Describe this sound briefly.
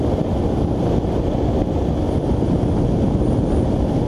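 Motorcycle engine running at a steady cruising speed under heavy wind rush on the rider's helmet-mounted microphone. The engine note holds nearly constant throughout.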